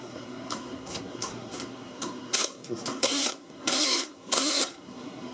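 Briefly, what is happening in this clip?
Ryobi cordless electric impact wrench serving as a homemade power drawbar on a CNC mill spindle, run in about five short bursts, each starting with a rising motor whine, as it drives the drawbar. A few small clicks come first, over a steady machine hum.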